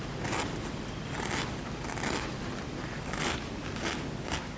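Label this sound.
felting needle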